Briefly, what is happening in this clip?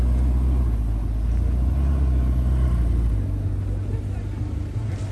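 Supercar V8 engines running at low speed among a crowd.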